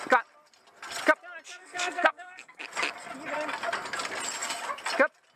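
A driver's short voice calls to a driving pony, over the rattle of a light metal marathon carriage as it is driven through an obstacle.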